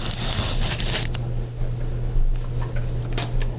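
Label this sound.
handling noise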